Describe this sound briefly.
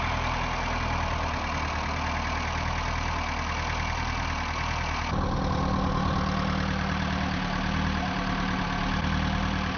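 Nissan KA24E four-cylinder engine idling steadily just after first start following long storage, with a clicking from the spring-loaded plungers on the rocker arms. The plungers tend to clog with dirt and are slow to fill with oil after the engine has sat, which is very common on these engines.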